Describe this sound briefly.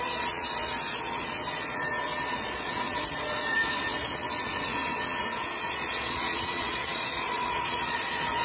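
Portable table saw running with a steady motor whine while its blade cuts through pieces of cedar.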